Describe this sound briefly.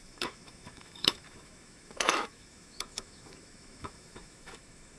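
Coffee beans dropped into a hand coffee grinder, a few separate clicks and rattles.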